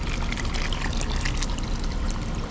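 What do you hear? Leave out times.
Water running from the open end of a garden hose and splashing into a shallow puddle, a steady pour.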